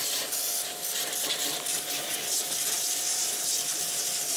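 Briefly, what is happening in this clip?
High-pressure water jet from a QPT Q5 2500 W electric pressure washer spraying into a car's wheel arch and mud flap, a steady crackling hiss as the spray blasts mud off the panel. A steady thin whine runs underneath.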